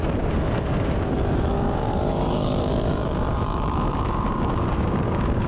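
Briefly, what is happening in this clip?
Wind rushing over the microphone with the steady drone of a Can-Am Ryker 900's three-cylinder engine riding at road speed.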